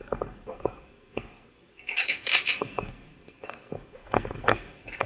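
A large sheet of paper being handled, rustling and crackling in short clusters, loudest about two seconds in and again near the end, with light clicks between them.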